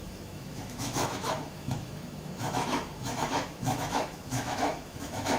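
Knife slicing through a small yellow tomato on a wooden cutting board: a run of short, fairly faint sawing strokes, about three a second, starting about half a second in.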